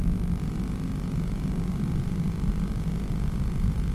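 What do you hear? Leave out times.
Low, uneven rumble with a faint steady hum, picked up by the microphone inside a blue tit nest box.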